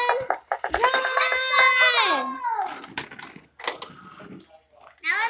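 A child's voice in long, drawn-out calls held at one pitch, the longest lasting nearly two seconds, then softer scattered sounds and a brief vocal near the end.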